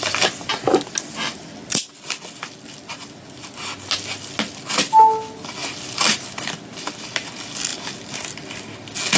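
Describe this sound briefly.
Packaging being opened by hand: irregular crinkling and tearing with scattered sharp clicks.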